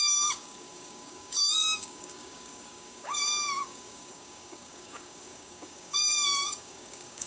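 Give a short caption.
Cats meowing in three short clips: first several overlapping meows.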